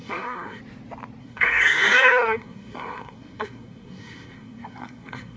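Newborn baby fussing while being swaddled: a short squeak, then one louder wavering cry of about a second starting one and a half seconds in, followed by a few small whimpers. Soft rustles and clicks of the muslin swaddle blanket being folded around her.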